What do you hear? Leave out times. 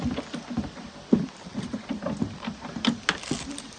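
Footsteps on the boards of a wooden jetty.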